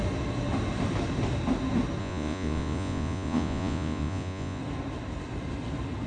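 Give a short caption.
An LNER Azuma (Hitachi) multiple unit running past: a loud, steady rail rumble of wheels on track.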